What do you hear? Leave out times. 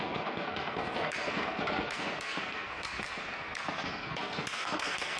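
Small-arms gunfire.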